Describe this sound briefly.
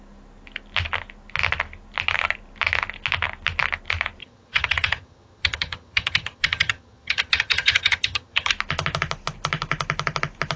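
A Chilkey ND75 mechanical keyboard with EF Dopamine Blue switches in its top-mount configuration, typed on in runs of quick keystrokes broken by short pauses.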